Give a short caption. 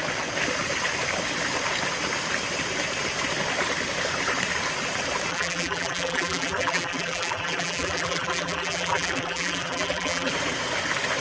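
Shallow rocky stream running steadily, water splashing and trickling over a small cascade between boulders into a clear pool.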